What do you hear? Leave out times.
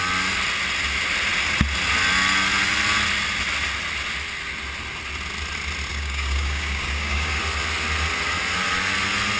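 Racing kart engine heard onboard, its pitch rising and falling again and again with the revs through the laps, with heavy wind buffeting on the microphone.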